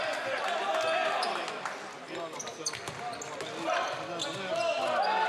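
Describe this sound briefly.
Basketball being bounced on a hardwood court during play in an echoing sports hall, under continuous shouting voices.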